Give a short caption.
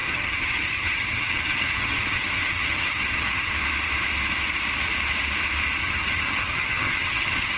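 Steady wind noise on the microphone of a camera riding along an asphalt road: an even rushing hiss over a low buffeting rumble, with no change in pace.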